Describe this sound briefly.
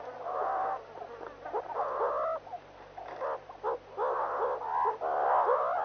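Meerkats calling.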